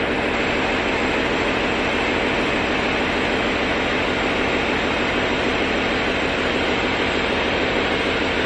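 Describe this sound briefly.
Diesel engine of a RENFE Series 597 TER train running steadily: a loud, even drone that does not change, with the unit standing ready for workshop tests.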